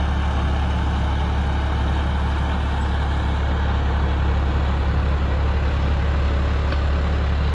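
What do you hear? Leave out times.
John Deere 5405 tractor's diesel engine running steadily under load while driving a rotavator through the soil, a constant low drone.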